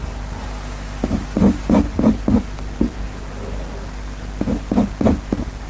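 Ink pen scratching on paper in quick, short hatching strokes: two clusters of faint strokes, the first about a second in and the second about four seconds in, over a steady low hum.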